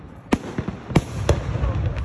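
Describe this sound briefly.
Aerial firework shells bursting in rapid, irregular succession.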